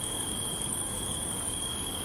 Soundscapes > Urban
July 27 2025 morning sounds of my garden recorded by Olympus WS852 stereo dictaphone.